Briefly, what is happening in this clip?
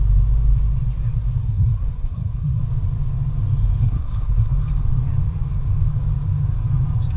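Steady low rumble inside a moving car's cabin: road and engine noise while driving through town.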